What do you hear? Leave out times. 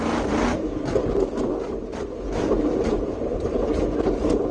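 Ford 351 Cleveland V8 of a rough-track race truck running hard, revving up and dropping back as the driver shifts and steers.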